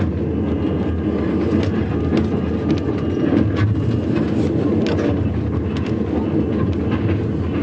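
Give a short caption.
Passenger train running, heard from inside the carriage: a steady low rumble with occasional clicks.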